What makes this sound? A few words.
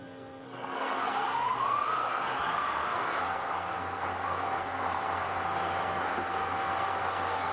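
CNC machine spindle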